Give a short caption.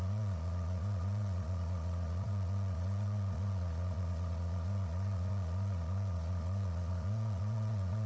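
Electric motor of a bench-top Timken friction tester running steadily, turning the brass test roller with no load during its break-in; a constant low hum with a few higher steady tones above it.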